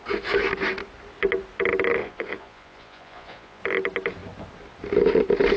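Small hobby servos on a multirotor frame buzzing and clicking in short bursts, with a steady hum under each burst, as the frame is tilted by hand during a wired test of the APM 2.5 flight controller. The bursts come in four or five separate spells with quiet gaps between them.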